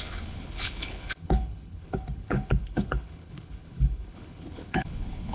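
Metal forks clinking and tapping against a glass bowl as a sponge cube is turned in runny chocolate icing: soft wet swishing at first, then a run of irregular sharp clicks with a short ring, the sharpest about four and a half seconds in.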